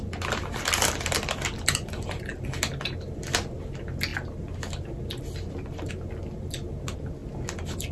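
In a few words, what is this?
candy wrapper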